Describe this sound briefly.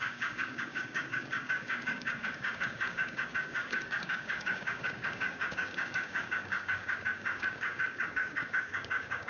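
HO-scale model train running on the layout track.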